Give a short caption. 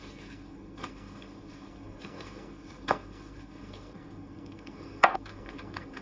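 Scattered sharp clinks and knocks of kitchen utensils, such as a metal spoon and glass, about seven in all.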